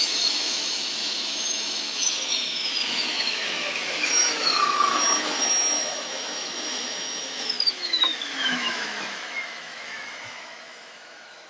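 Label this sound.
table saw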